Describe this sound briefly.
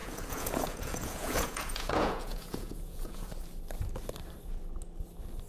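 Rummaging in a fabric school backpack on a wooden table: rustling and knocks.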